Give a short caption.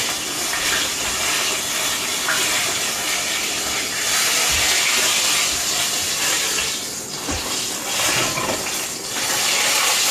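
Fish frying in hot oil.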